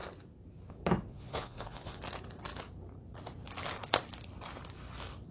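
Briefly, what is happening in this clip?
Thin plastic seasoning sachet crinkling and being torn open by hand, with faint, irregular crackles as the dried vegetable flakes are shaken out of it.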